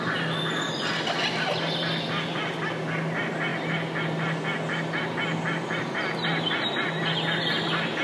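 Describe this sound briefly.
Many birds calling together in dense chatter, with honking calls standing out several times.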